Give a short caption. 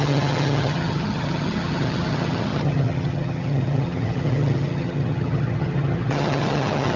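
1969 Plymouth Road Runner's V8 running steadily at cruising speed, a low even engine note under wind and road noise. The engine pitch and the amount of wind shift a little a few times.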